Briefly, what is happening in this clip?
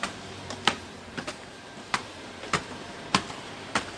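Sandalled footsteps climbing hard stone stairs.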